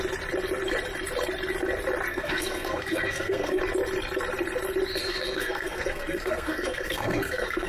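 Wet squelching and crackling of fermented plant mass being squeezed by gloved hands in a plastic colander, with the juice trickling through into the bowl below. A faint steady hum runs underneath.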